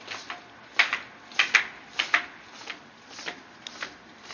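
A child's footsteps in sandals going down concrete stairs: a run of quick, sharp slaps and taps, often in pairs, about two to three a second.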